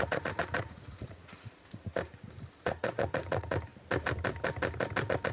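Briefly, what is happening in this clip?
M4/M16-style airsoft rifle firing full-auto bursts of BBs, a rapid even chatter of shots.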